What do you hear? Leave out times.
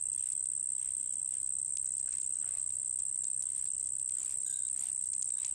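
Insects trilling in a steady, unbroken, high-pitched chorus.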